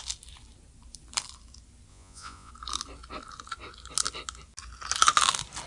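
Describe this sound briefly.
A child biting into and chewing a candied macaron (macaron tanghulu) whose hardened sugar glaze cracks: many quick, crisp crunches in irregular succession, with chewing.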